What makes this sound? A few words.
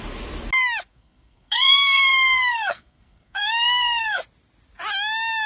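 kitten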